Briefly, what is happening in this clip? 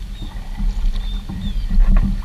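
A kayak being paddled with a double-bladed paddle: the blades dipping and splashing in rhythm.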